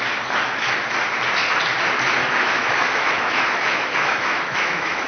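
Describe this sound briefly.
Audience applauding.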